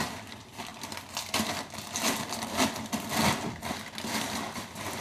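Plastic mailer bag being ripped open and handled, a dense, irregular crinkling and rustling of plastic.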